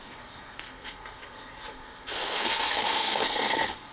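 A person slurping broth from a large cup-noodle bowl: one noisy slurp of under two seconds, starting a little over two seconds in.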